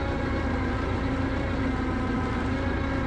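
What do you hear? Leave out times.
Tractor engine running steadily under load while hauling a log with a hydraulic log grapple.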